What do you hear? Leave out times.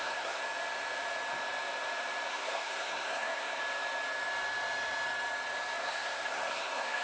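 Rospec HD8812W folding hair dryer running on its cold-air setting.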